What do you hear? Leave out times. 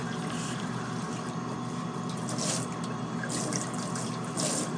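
Water running from a tap into a steel sink.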